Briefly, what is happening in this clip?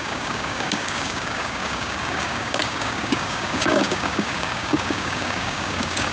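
Steady rain falling, with scattered sharp clicks and knocks as a plastic lunch box's latches and lid and dishes are handled on a metal camp table.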